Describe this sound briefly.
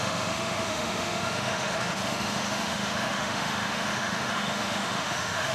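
A small engine running steadily with an even hum, over a background of crowd chatter.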